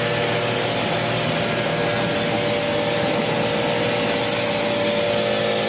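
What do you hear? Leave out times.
Pressure washer running steadily: a constant motor tone under the hiss of the water jet.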